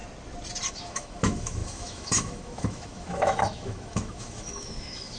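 A few scattered sharp taps and knocks of kitchen utensils being handled while a mango and green chillies are readied for cutting, with a short high falling chirp near the end.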